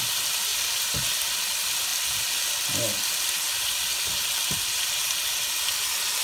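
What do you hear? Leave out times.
Pork chops frying in oil on a hot griddle pan, a steady sizzle.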